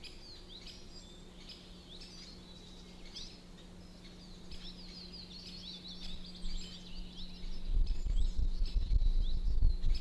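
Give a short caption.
Many small birds chirping and twittering, short quick calls throughout.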